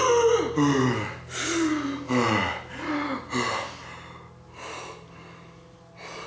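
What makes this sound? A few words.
human breathing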